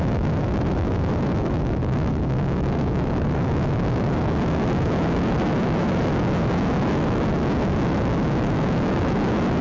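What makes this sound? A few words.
motorcycle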